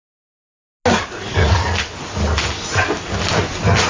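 Silence, then about a second in a dog starts growling in short, repeated bursts as it play-wrestles with a person.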